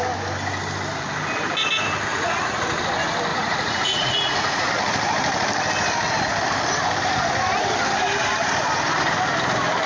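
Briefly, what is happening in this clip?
Street ambience of traffic and background voices.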